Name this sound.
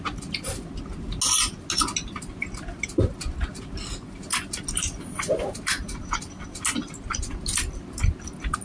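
spoon and bowl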